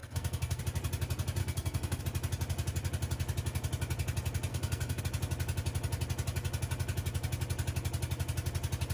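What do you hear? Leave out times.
Motorboat engine running steadily at cruising speed with a fast, even beat.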